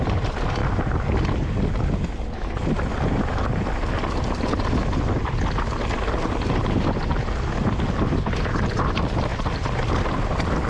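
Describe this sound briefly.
Wind buffeting an action camera's microphone on a mountain bike moving along a trail: a steady loud rush, with small ticks and rattles from the bike and tyres underneath.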